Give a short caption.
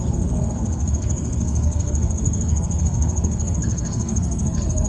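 Field insects trilling: one high, continuous trill that drops out briefly a few times, over a low rumble, with a few faint short chirps.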